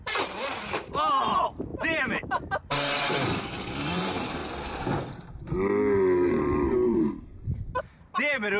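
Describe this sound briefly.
Traxxas Nitro Sport RC truck's nitro engine revving, its pitch rising and falling. Later it comes in shorter bursts as the truck drives off. It has no idle, and the owner suspects the clutch may be toast.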